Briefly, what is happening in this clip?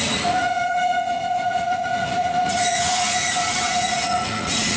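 Horn of an Indian Railways electric locomotive sounding three long blasts as the express passes slowly.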